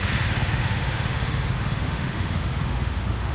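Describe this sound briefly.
Steady road-traffic noise: a continuous low rumble of vehicles with no distinct events.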